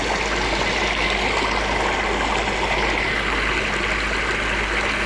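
Steady rush of water from a small waterfall and the stream below it.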